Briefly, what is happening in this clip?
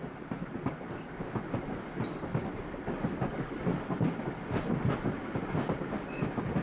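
Train wheels running over the rails with a steady clickety-clack and the clicks and rattles of the carriage, fading in from silence and growing louder.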